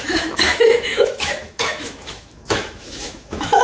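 People eating spicy noodles fast, with coughing and utensils clinking against bowls in irregular bursts.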